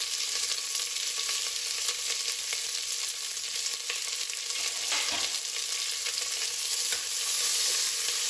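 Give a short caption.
Sliced onions sizzling as they fry with whole spices in ghee and oil, stirred now and then, with a few sharp clicks of the spoon against the pan.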